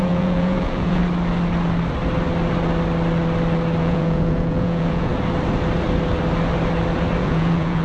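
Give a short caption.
Sport bike engine pulling under way.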